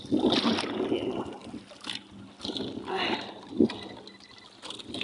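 Sea water splashing and lapping against the hull of a small outrigger boat in uneven surges, with one sharp knock about three and a half seconds in.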